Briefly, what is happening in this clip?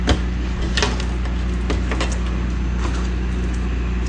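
Sharp, scattered clicks and clacks of a Dell H200 controller card and its SAS cable connectors being handled and seated inside an open Dell PowerEdge R710 server chassis, over a steady low hum.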